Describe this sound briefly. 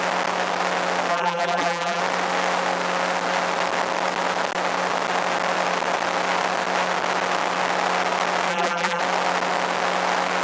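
A boat's motor running at a steady cruising speed, heard from aboard: an even, unchanging hum made of several steady tones over the rush of the hull through the water.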